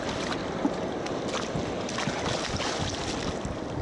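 Water splashing and sloshing irregularly as a hooked fish thrashes at the surface beside the boat, with wind rushing over the microphone.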